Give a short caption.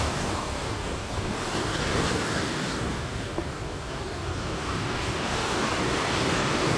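Ocean surf.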